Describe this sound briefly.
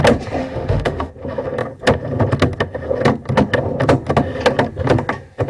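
Sewer inspection camera's push cable being pulled back out of the sewer pipe, clattering and scraping irregularly.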